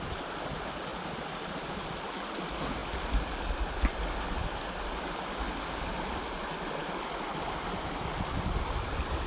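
Evans Creek running steadily over a shallow rocky riffle where it flows into the lake, an even rushing of water. A light knock about four seconds in.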